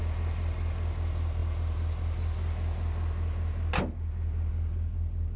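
GMC Sierra 1500 V8 with aftermarket shorty headers idling steadily and smoothly. A single sharp knock sounds about four seconds in.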